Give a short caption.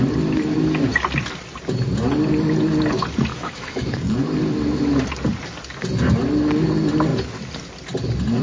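2012 LG WaveForce top-load washer's direct-drive motor agitating the wash.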